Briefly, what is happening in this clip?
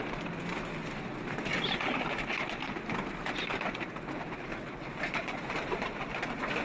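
Pigeons cooing, with several louder bursts of wing flapping.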